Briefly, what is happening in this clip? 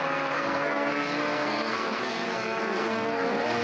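Rallycross car engines, a BMW 323i straight-six among them, racing at full throttle. Their pitch climbs under acceleration and drops at each gear change or lift, over and over, with several engines overlapping.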